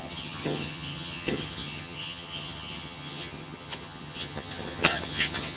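Green bananas being peeled against a bonti, a curved blade fixed on a wooden base: a few sharp slicing clicks as the peel is cut, two in the first second and a half and a louder pair near the end.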